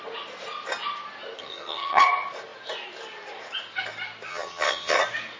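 Rottweiler puppies at a stainless steel food bowl: the bowl and kibble clink with eating noises, among short dog barks.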